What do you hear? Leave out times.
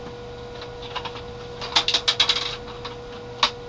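Hard plastic toy parts clicking and rattling as they are handled.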